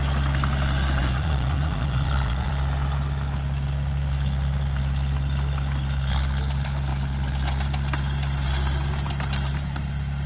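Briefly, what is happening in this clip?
Komatsu D20A crawler dozer's diesel engine running steadily under load as it pushes soil.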